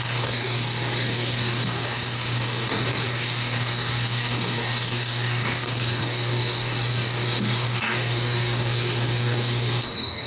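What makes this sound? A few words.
motor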